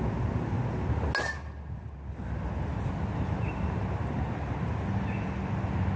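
A metal baseball bat striking a pitched ball once, about one and a half seconds in: a sharp, loud ping with a brief metallic ring.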